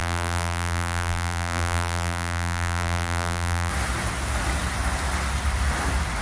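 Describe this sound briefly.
Pond fountain jet spraying water up and splashing back onto the pond surface: a steady hiss of falling water.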